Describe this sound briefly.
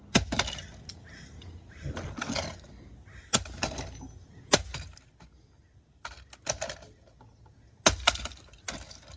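Sharp knocks and clattering of cracked plastic as a smashed Lenoxx CDR-190 CD player radio boombox is handled, turned over and set down on concrete, a dozen or more separate knocks, several of them loud.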